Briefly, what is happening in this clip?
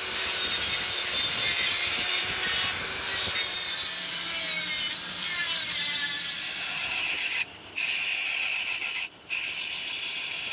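Electric grinder with an abrasive wheel grinding down built-up weld metal on a cast iron tractor transmission housing: a steady high motor whine over the rasp of the wheel on the metal.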